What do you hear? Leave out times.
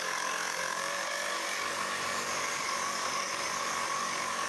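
Brushless electric motor and drivetrain of a Maverick Strada SC RC short course truck whining at high revs as the rear wheels spin against locked front wheels in a line-lock burnout.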